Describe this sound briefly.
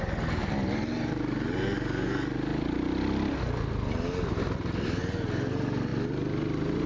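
Royal Enfield motorcycle engine under hard acceleration on a dirt track, the revs climbing and falling back at each gear change, several times over.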